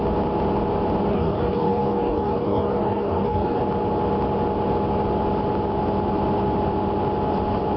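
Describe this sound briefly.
Inside a 2009 New Flyer DE41LF hybrid bus with an Allison EP hybrid drive and a Cummins ISL diesel, under way.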